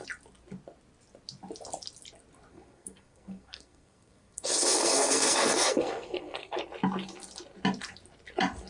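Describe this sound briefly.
Close-miked wet chewing and mouth smacking of black-bean-sauce instant noodles and a kimchi dumpling.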